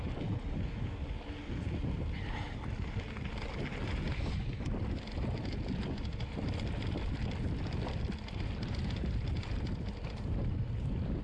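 Wind rushing over the microphone of a camera riding on a moving mountain bike, a continuous low rumble.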